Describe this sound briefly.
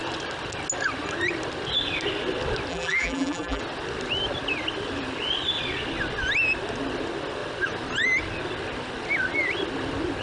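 Tristram's starlings giving short, scattered chirps and whistles, many of them quick rising or falling notes.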